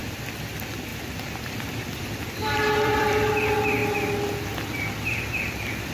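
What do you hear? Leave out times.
Horn of an approaching diesel locomotive.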